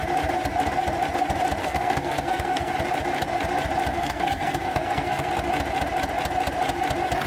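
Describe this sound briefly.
Electric household sewing machine stitching fabric.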